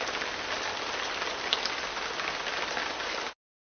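A steady, even rain-like hiss with a few faint ticks, which cuts off suddenly about three and a half seconds in.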